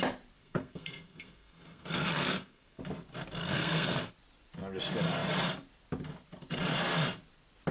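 Long flat file rasping across cow bone held in a wooden carving cradle: a sharp click near the start, then four slow file strokes, each under a second, about one every second and a half.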